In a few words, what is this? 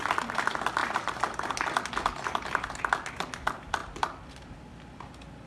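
applause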